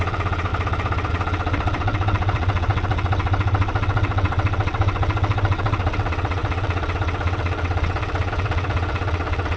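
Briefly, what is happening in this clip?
Tractor engine running steadily at an even speed, with a dense low rhythmic pulse throughout.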